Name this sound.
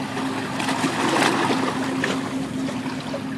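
waves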